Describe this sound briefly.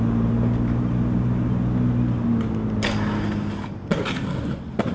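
Skateboard on concrete.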